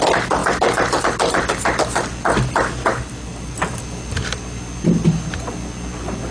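A small audience clapping, the claps thinning out and dying away about two and a half seconds in, leaving quiet room tone.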